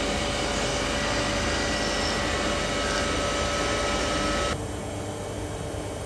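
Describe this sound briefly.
SANCO SM-FB100NC horizontal boring and milling machine running, milling steel: a steady rushing noise with several held whining tones.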